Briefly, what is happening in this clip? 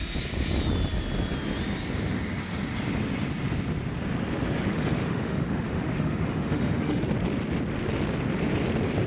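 Electric ducted fan of an E-Flite Habu RC jet, a Stumax fan on an 8S battery, spooling up for takeoff and climb-out.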